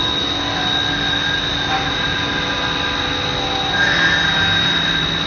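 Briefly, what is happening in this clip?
Enclosed CNC machining centres running in a machine shop: a steady mix of machine hums under a constant high whine.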